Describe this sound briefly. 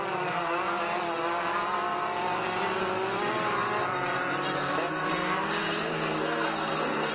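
Several small-engined autocross cars of the up-to-1600 cc standard class racing together on a dirt track, their engines revving at once with pitches climbing and falling as they accelerate and shift.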